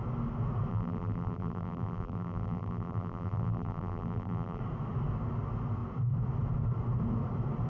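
Steady low road and engine rumble of a car cruising at about 80 km/h, heard inside the cabin through a dash cam's microphone; it grows louder a little over five and a half seconds in.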